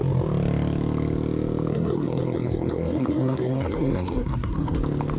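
Small motorcycle engine running close by as it passes, its pitch dropping at first and then holding steady for about four seconds. Short sharp clicks from horse hooves on the asphalt come through underneath.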